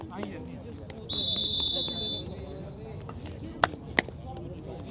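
A referee's whistle blown once, a steady high tone about a second long starting about a second in, blowing the play dead. A few sharp clicks follow later, over distant players' voices.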